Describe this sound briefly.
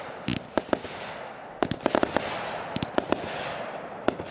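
Consumer aerial fireworks firing in rapid succession: a dense, continuous string of sharp bangs and pops with crackle between them.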